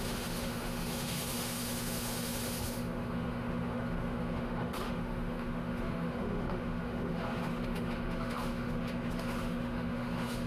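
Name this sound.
water tap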